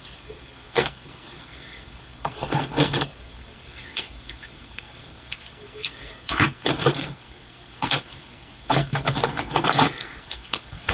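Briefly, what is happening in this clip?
Felt-tip markers being handled: sharp single clicks of caps snapping on and off, and short bouts of clatter as pens are picked through in the marker case.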